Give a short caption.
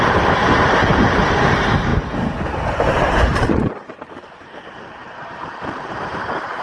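Running noise heard from aboard an express passenger train: a steady rumble and rush of wheels on the track.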